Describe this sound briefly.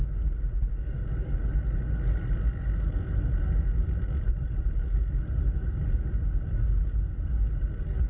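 Wind rushing over the microphone of a handlebar-mounted action camera on a moving bicycle.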